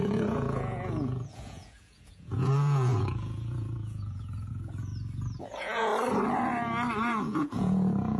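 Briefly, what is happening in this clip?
Two male lions fighting, roaring in repeated loud bouts with short pauses between.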